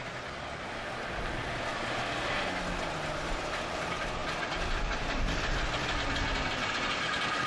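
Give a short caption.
Classic East German cars pulling away one after another at low speed, their engines rising and fading as each passes close by.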